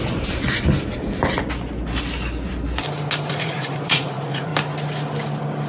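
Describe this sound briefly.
Thick cardboard handled by hand: cut-out shapes pressed and popped out of a cardboard sheet, giving irregular sharp snaps, crackles and scrapes.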